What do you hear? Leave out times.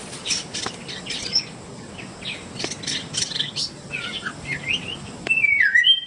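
White-rumped shama (murai batu) singing.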